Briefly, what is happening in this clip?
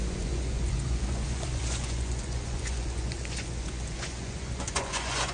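Muddy rainwater rushing out of a culvert along a gravel ditch.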